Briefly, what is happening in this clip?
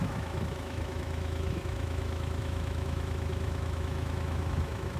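CAT 303.5E mini excavator's diesel engine idling with a steady, even hum, with a few brief knocks.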